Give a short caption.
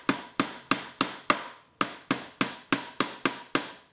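Mallet knocking homemade cherry Domino tenons into the sides of a plywood drawer box.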